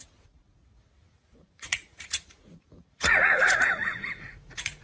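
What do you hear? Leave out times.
Sharp plastic clicks and snaps from a green crocodile-jaw grabber toy being snapped at a cat, in several quick runs.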